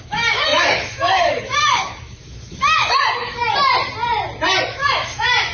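Several children shouting over one another, short high shouts that rise and fall in pitch, one after another, in a large hall.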